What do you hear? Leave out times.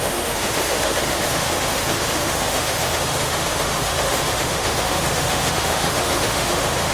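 Diesel engine of a mini crawler rice combine harvester running steadily as the machine cuts and threshes rice, its low engine hum under an even mechanical rushing noise.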